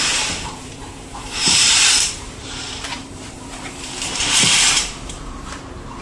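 Curtain being pulled open in three swishes of fabric sliding along its rail, over a faint steady hum.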